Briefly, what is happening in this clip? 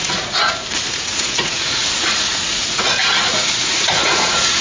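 Hamburger patties sizzling on a charcoal kettle grill, with a metal spatula clicking and scraping on the grate now and then.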